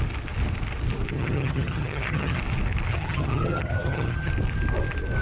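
Fire truck siren winding up about two and a half seconds in to a steady wail, then beginning to slowly fall, over the crunch of bicycle tyres on gravel and wind noise on the microphone.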